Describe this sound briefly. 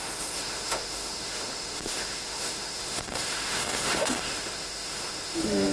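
Steady high-pitched chirring of insects, with a few sharp clicks.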